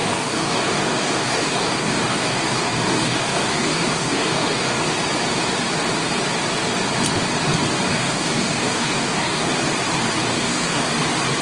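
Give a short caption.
Steady road and engine noise of a car driving.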